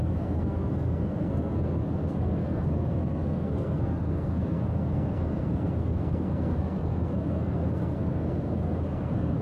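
Airliner cabin noise in flight: a steady, low rumble of engine and airflow noise that holds an even level throughout.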